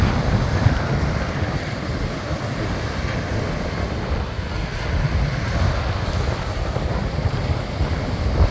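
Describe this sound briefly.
Small waves breaking and washing up a sandy beach, mixed with wind buffeting the microphone in a steady low rumble.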